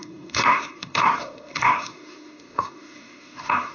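Cleaver blade chopping through an onion onto a wooden cutting board: separate sharp knocks about every half second, a fainter tap in the middle and a longer gap before the last chop.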